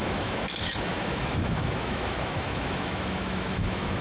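Steady outdoor background noise on the microphone, with two quick high clicks just under a second in and a couple of soft low thumps later on.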